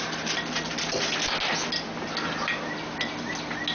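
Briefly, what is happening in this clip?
Light, irregular clicks and taps of a thin wax stylus being dipped into a small metal pot of melted wax and worked over an eggshell.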